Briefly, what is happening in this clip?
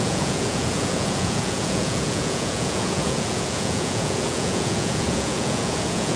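Mountain stream rushing over rocks and small waterfalls, a steady rush of water.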